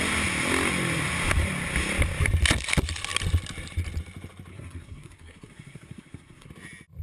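Dirt bike engine revving hard as it accelerates, then a crash about two and a half seconds in: several heavy impacts and clatter as bike and rider go down. Afterwards the engine keeps running, fading, until the sound cuts off abruptly near the end.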